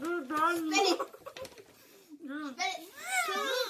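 Children's voices garbled by mouthfuls of marshmallows, talking and vocalising with no clear words, including a high sliding voice near the end.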